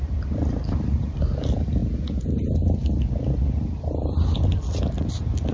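Kitten purring: a steady, low, pulsing rumble.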